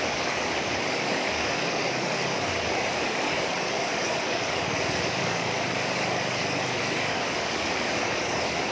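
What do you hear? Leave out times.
River water rushing over rocks and small rapids, a steady, even wash of noise.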